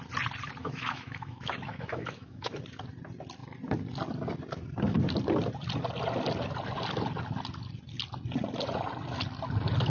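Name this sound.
boat paddling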